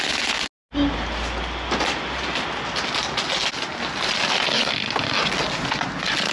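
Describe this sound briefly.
Plastic wrapping and bubble wrap crinkling and rustling in irregular bursts as they are pulled off a new bike frame.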